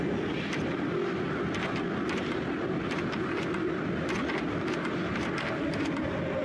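Soviet 81-707/708 metro train running, heard from the driver's cab: a loud, steady rumble of wheels and running gear with sharp clicks and knocks at irregular intervals.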